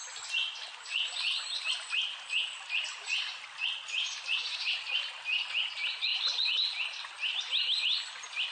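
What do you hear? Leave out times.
Forest ambience.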